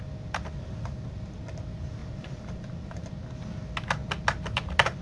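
Computer keyboard typing: a few scattered keystrokes, then a quick run of keystrokes near the end, as numbers are entered into a table. A steady low hum runs underneath.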